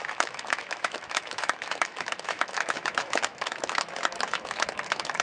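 Stadium crowd applauding: many overlapping, irregular handclaps, some louder than the rest.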